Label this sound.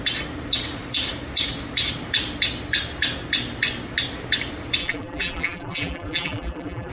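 parrotlet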